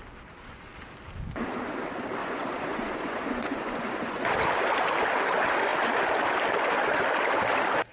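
Shallow creek water rushing over rocks, starting about a second in. Halfway through it gets louder and closer as water rushes around a bottle held under the surface to fill it, then it cuts off suddenly near the end.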